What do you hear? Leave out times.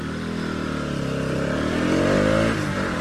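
Bajaj Pulsar NS200 motorcycle's single-cylinder engine pulling away and accelerating.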